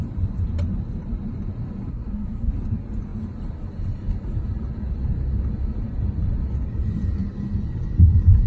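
Low, steady road and engine rumble inside a moving car's cabin, with one louder low thump near the end.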